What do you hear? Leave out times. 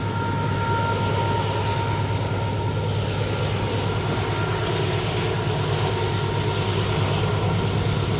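Diesel locomotives hauling a double-stack container train approach and pass.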